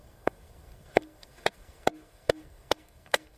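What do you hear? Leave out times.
Hatchet chopping and splitting a short length of firewood on a rock.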